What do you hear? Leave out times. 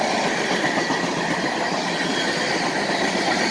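Freight train of hopper, box and tank cars rolling past at close range.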